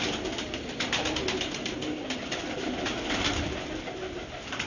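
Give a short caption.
Domestic pigeons cooing steadily together, with scattered faint clicks.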